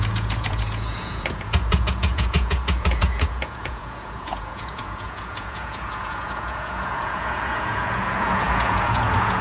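Paintbrush dabbing and stippling on watercolour paper: a fast, irregular run of light taps, busiest in the first few seconds, over a faint low hum.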